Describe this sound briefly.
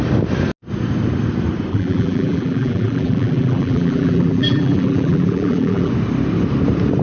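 Motorcycle engine running under way, with wind rushing over the microphone.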